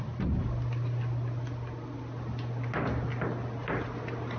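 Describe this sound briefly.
A few short, sharp knocks and clicks, four in all.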